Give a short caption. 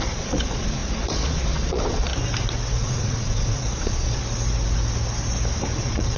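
Cricket bats and balls knocking in practice nets: about a dozen sharp cracks at uneven intervals. Under them runs a steady high insect drone.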